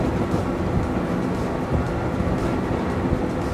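Four Mercury Racing four-stroke outboard motors running together at full throttle, a steady dense engine drone mixed with the rush of spray and wind at top speed.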